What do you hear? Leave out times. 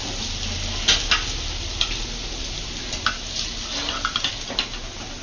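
Slotted metal spatula scraping and tapping in a nonstick kadai as cooked semiya upma is scooped out into a small bowl. Irregular scrapes and light clinks.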